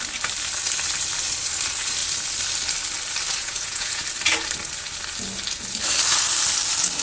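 Shredded potatoes and eggs frying in hot oil in a black wok: a steady sizzle that grows louder about five and a half seconds in as a metal spatula stirs the eggs through, with short scrapes of the spatula against the pan.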